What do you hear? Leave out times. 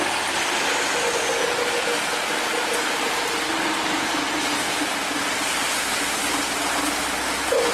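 Trucks passing on a wet road: tyres hissing through standing water over the diesel engines, a steady wash of noise.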